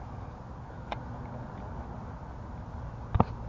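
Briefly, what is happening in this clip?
A few short, sharp clicks and taps from handling a fishing rod and reel.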